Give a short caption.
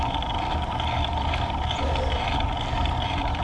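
Citroën Space Scooter rolling along a road: a steady rumble and hiss of wheels and wind on a handlebar-mounted camera.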